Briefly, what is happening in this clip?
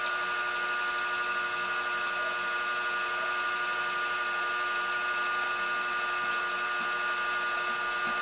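Steady electrical hum made of several fixed tones over a high hiss.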